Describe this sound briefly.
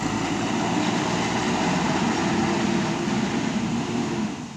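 JCB 3DX backhoe loader's diesel engine revving up and dropping back again and again as it works the hydraulic backhoe arm.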